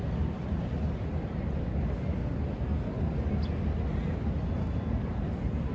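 Ferry-pier waterfront ambience: a steady low rumble with no distinct engine note, and a faint short high chirp a little past halfway.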